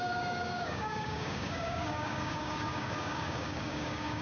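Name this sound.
freight train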